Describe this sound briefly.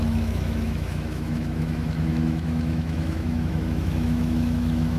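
Engines of ride-on power trowels running steadily as the machines finish wet concrete, their pitch wavering slightly up and down.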